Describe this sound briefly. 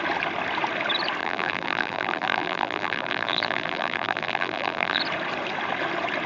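Water trickling steadily over stones, an even splashing rush.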